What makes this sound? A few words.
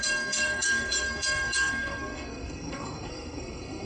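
crossing bell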